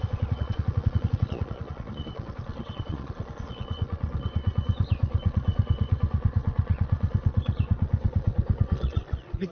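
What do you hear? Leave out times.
Motorcycle engine running under way with a low, evenly pulsing rumble.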